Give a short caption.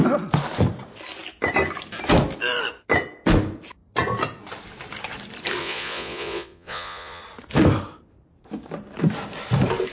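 A rapid run of chore sounds cut close together: wooden and metal thunks and clunks, with water sloshing and pouring between them.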